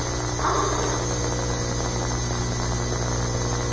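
Steady low electrical hum with hiss, the background of a room recording, with one faint brief sound a little under a second in.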